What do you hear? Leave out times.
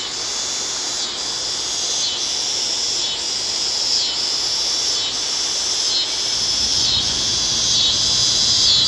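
A chorus of insects chirping in a steady, pulsing rhythm.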